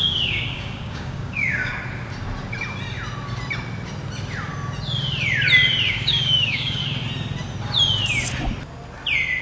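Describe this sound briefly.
Birds calling: many short calls that each slide down in pitch, repeated and often overlapping.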